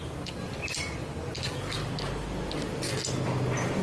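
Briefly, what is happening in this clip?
Small clicks and light handling noises from a Ulanzi U60 ball-head camera mount being turned and adjusted in the hands, over a steady low hum.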